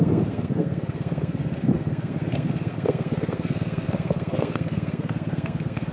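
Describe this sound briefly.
Motorcycle engine running steadily at light throttle while the bike rides along a dirt track, with a few sharp knocks scattered through it.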